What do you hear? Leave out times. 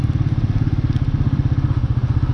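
Motorcycle engine running steadily, a fast, even train of firing pulses, as the bike rides along.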